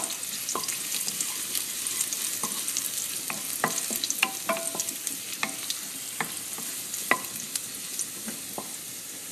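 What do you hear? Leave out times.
Minced garlic sizzling in hot oil in a nonstick frying pan, stirred with a wooden spatula that clicks and scrapes against the pan.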